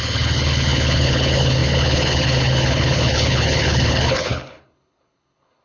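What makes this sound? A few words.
cordless drill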